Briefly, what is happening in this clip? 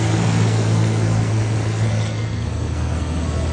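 Boat engine humming steadily and water rushing as a power catamaran passes close at cruising speed, with wind on the microphone.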